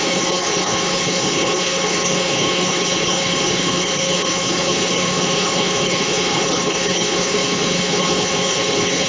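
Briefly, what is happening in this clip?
Metal lathe running with a steady electrical hum made of several unchanging tones.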